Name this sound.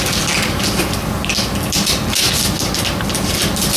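wrapping paper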